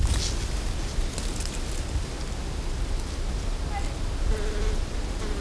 Sound effects > Animals
250830 12h02 Gergueil - Cat in bush
Subject : After finishing recording the bells in Gergueil, I noticed a cat was standing behind me. I decided to record it as it was going into a bush/high grass. Date YMD : 2025 August 30 Around 12h02 Location : Gergueil 21410 Bourgogne-Franche-Comté Côte-d'Or France. Sennheiser MKE600 with stock windcover. P48, no filter. A manfroto monopod was used as a boompole. Weather : A little windy more than the wind-cover could handle. Processing : Trimmed and normalised in Audacity.
single-mic, cat, mke600, sennheiser, 21410, outdoor, France, Gergueil, Cote-dor, pet-door, Hypercardioid, mke-600